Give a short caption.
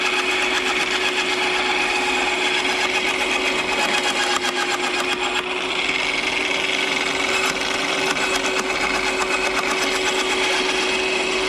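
Garden shredder running steadily with a constant motor hum while evergreen branches are fed in, its blades chewing them with continuous crackling and rattling.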